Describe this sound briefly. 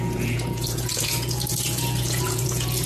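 Kitchen tap running, water splashing over a lemon held under the stream.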